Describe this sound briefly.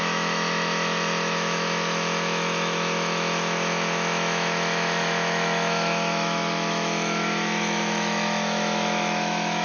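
CNC woodworking lathe running with a steady motor and spindle whine.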